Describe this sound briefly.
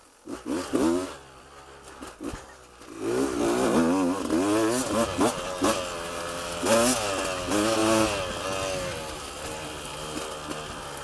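Beta 200 RR two-stroke dirt bike engine revving up and down over and over as the throttle is opened and closed, with brief drops off the throttle.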